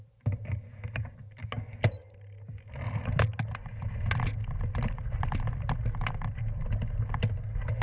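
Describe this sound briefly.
Bicycle tyres rolling over a loose gravel road.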